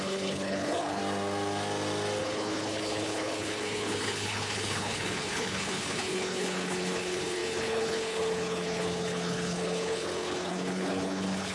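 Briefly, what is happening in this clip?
Turbocharged Honda Civic four-cylinder running on a chassis dyno under load.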